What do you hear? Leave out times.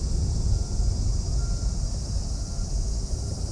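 Wind rumbling on the microphone outdoors over a steady high insect drone.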